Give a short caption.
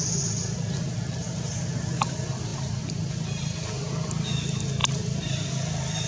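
A steady low engine-like hum.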